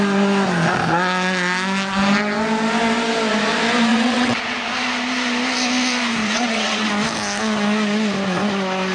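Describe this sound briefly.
Peugeot 106 Maxi rally car's four-cylinder engine revving hard up a hill-climb course, its pitch climbing and dropping repeatedly as it accelerates, shifts and comes off the throttle for bends.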